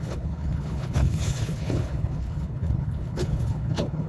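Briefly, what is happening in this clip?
Hand-handling noise at a vehicle's intake pipe: a rag being worked by hand and a scattering of light, sharp clicks and taps, over a steady low rumble.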